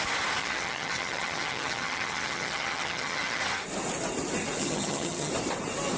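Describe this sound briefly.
Heavy hail pelting down, a loud dense continuous clatter.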